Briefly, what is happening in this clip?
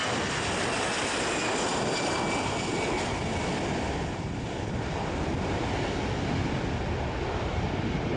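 Airbus A320-family airliner's twin CFM56 turbofan engines at takeoff thrust as it lifts off and climbs away. A loud, steady jet roar.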